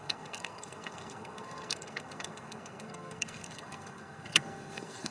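Footsteps crunching and snapping twigs on mulch, with scattered sharp clicks and one louder snap about four and a half seconds in. Under them the faint hum of distant church bells fades away.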